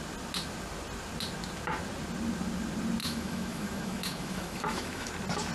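Craft knife blade cutting a thin roll of polymer clay into small pieces, each cut ending in a short sharp click of the blade on the hard work surface: about seven clicks, unevenly spaced at roughly one a second.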